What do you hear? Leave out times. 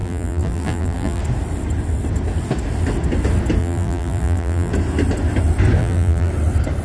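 Freight train of bi-level autorack cars rolling past: a steady low rumble of steel wheels on rail with frequent sharp clicks and clacks as the wheels cross rail joints.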